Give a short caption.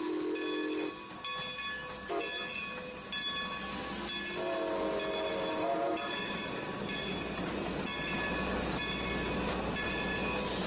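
The Reading six-chime steam whistle on 2-10-0 Decapod No. 90 sounds three short blasts, the last one longer, over a bell ringing steadily.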